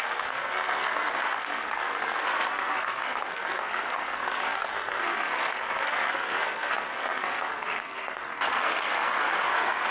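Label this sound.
applause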